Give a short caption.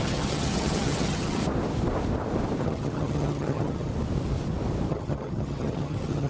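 Wind buffeting the microphone over the rush of waves and spray, with boats running at speed through choppy sea.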